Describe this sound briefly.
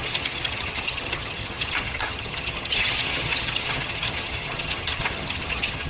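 Raw beef meatballs frying in hot oil in a pan: a steady sizzle with crackles and spits that swells several times as more meatballs are laid in.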